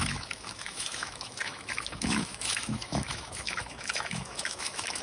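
Wild boars grunting in short, low bursts, about five in all, as they feed.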